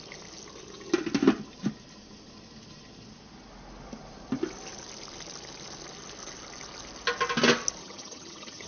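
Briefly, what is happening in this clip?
Liquid poured into a pot of sautéed steak, onions and mushrooms.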